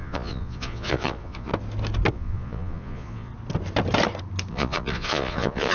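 Scattered sharp clicks and rattles of small hard items being handled and packed into a cardboard box, over a low steady hum.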